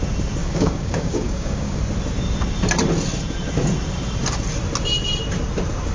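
Steady low rumble of street traffic, with scattered light clicks and taps of a butter knife and bread slices on a steel counter. A brief high-pitched tone sounds about four and a half seconds in.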